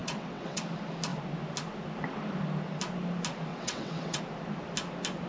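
Elevation adjuster of a Pinty red/green dot sight being turned with a small tool, giving about a dozen faint detent clicks roughly two a second, with a short pause near the middle, as the dot is dialed down to bring the shots lower.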